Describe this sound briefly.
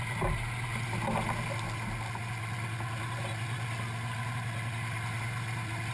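Boat engine idling steadily with a low hum.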